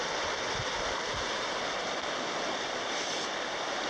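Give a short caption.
A mountain creek flowing steadily over rocks, a constant even rush of water.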